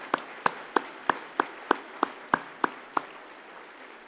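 Audience applauding, with one person's hand claps close to the microphone, about three a second, stopping a little after three seconds in as the applause fades.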